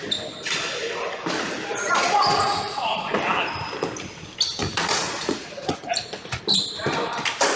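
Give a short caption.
Ball hockey play on a gym's hardwood floor: sharp clacks of sticks striking the ball and the floor, echoing through the large hall.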